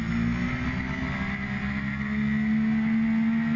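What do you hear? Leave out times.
Triumph Daytona 675R's three-cylinder engine under race load, heard from a camera mounted on the bike. The revs climb and drop several times as it shifts through the gears and slows for corners, with gear-change steps in the pitch.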